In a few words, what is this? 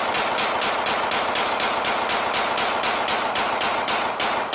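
gunfire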